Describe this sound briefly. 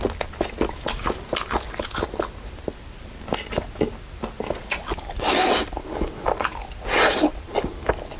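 Close-miked biting and chewing of crispy-skinned, sweet-salty glazed fried chicken wings: a steady run of crunches and small clicks.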